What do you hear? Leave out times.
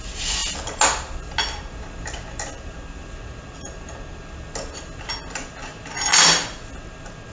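Metal clinks and taps of collet wrenches and a quarter-inch up-spiral end mill being fitted into a table-mounted router's collet, coming in clusters.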